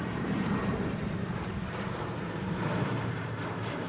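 Boeing 777X's two GE9X turbofan engines running as it taxis, a steady jet hiss with a low hum underneath.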